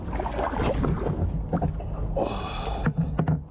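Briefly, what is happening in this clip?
Water splashing and gurgling around a small aluminium boat, with scrapes and knocks of a metal rake-fork as suckermouth catfish are scooped out of the river. A steady low rumble runs underneath.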